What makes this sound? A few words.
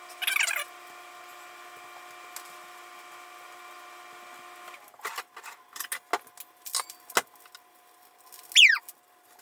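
frying pan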